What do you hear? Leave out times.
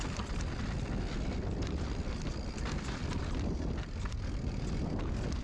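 A 29-inch full-suspension mountain bike ridden along a dirt trail.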